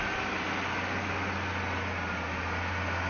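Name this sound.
truck engine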